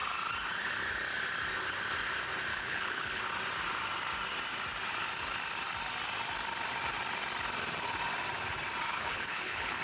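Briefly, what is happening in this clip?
Reciprocating saw (Sawzall) cutting through a 304 stainless steel exhaust tailpipe, the blade running steadily on the metal.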